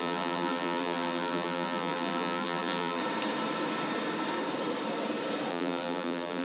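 Butyl rubber sheet extrusion line running: a steady machine hum with several constant tones, and a few faint ticks near the middle.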